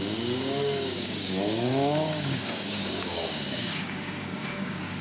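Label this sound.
aerosol spray can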